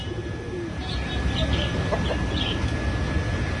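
Market ambience: a steady low rumble of traffic with a few faint, short bird calls from the caged birds and poultry around the middle.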